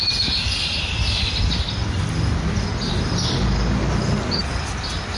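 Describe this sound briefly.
Outdoor ambience.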